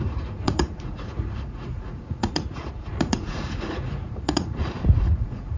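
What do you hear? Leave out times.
Five sharp double clicks of a laptop's pointer buttons, irregularly spaced, over faint room hiss.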